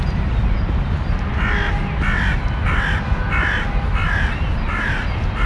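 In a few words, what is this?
crow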